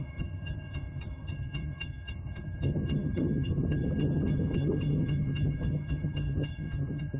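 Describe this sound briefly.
WCH first-generation mechanical crossing bell ringing with rapid, even strokes while the crossing is activated and the gates are down.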